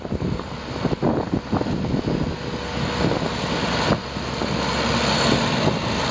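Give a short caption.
A Deutz-Fahr 6190 tractor's six-cylinder diesel engine running as it pulls a loaded Maupu 18-tonne grain trailer along a gravel track. Tyres crunch on the gravel and the rig knocks and rattles, with wind on the microphone.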